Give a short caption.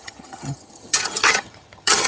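A shovel blade scraping and jabbing into loose crushed-stone sub-base against a timber edging board.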